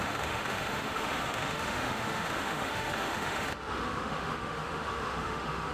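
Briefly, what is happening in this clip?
Tractor engine running steadily.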